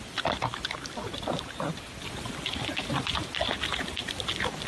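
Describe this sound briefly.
A pug eating food held out in a person's fingers: quick, irregular smacking and chomping clicks that come in clusters.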